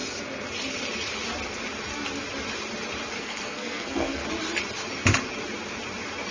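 Paratha cooking on a hot iron tawa, a steady hiss that grows louder near the end. A single sharp knock comes about two-thirds of the way through.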